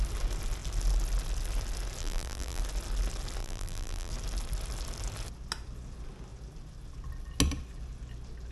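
Bluefish adobo sizzling and simmering in its marinade in a stainless steel pan, a steady hiss that cuts off about five seconds in. Near the end a spoon knocks once against a plate.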